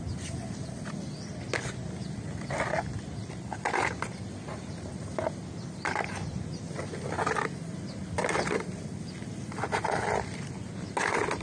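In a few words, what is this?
plastic toys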